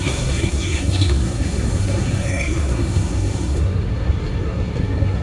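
Steady low background rumble, with a few faint light clicks from hands fitting the carbon brushes and armature into an opened plastic drill housing.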